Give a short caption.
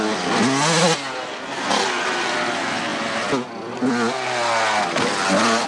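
Motocross dirt bike engines revving hard as the bikes ride past, their pitch rising and dropping again and again as the riders accelerate and shift.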